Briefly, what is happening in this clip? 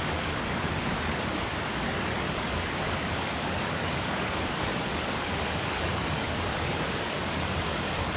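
Small waterfalls splashing into a pool and a shallow stream running over gravel.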